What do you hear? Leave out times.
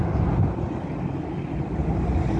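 Road traffic: cars and vans passing on the road below, with engine and tyre noise.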